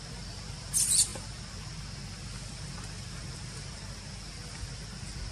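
Infant macaque giving one brief, high-pitched squeak about a second in, over a steady low hum and a faint steady high drone.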